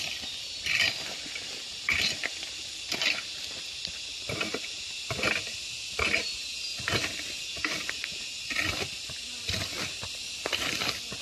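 Repeated scraping strokes of a hand garden tool working weeds and soil, about one a second, over a steady high insect drone.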